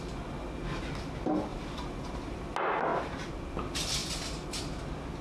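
Handling knocks from a metal tape measure and plywood panels on a wooden workbench: a light knock, then a sharper clattering knock about two and a half seconds in, followed by a brief scraping rustle.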